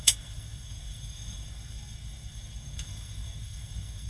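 Steady low rumble, with a sharp click just after the start and a fainter click about three seconds in.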